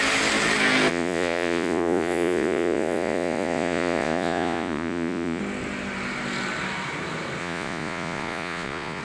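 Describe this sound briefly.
A motor vehicle passing on the road.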